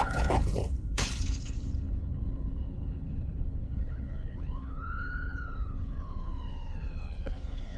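A sharp crash of breaking glass about a second in, which fades quickly. Then a siren wails: it rises near the middle and falls slowly to the end, over a steady low drone.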